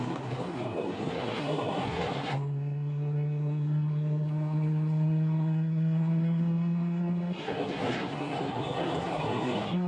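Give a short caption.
Car engines at speed in a chase.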